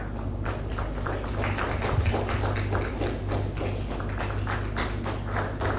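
Scattered applause from a small audience, a handful of people clapping. It starts just under half a second in and grows thicker.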